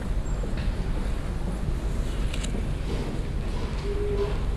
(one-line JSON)
{"title": "Zentralbibliothek @ TU Berlin - Fensterschließung", "date": "2022-02-10 14:33:00", "description": "Special Thanks to the Pförtner for opening the windows for me", "latitude": "52.51", "longitude": "13.33", "altitude": "36", "timezone": "Europe/Berlin"}